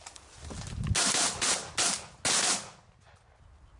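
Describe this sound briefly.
Shotgun shots at wood pigeons from several hunters.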